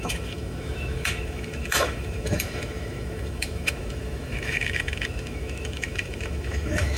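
Small metal clicks and clinks as a gold-coloured aftermarket battery terminal clamp is handled, screwed together and fitted onto the battery post, with two sharper clicks about one and a half seconds in.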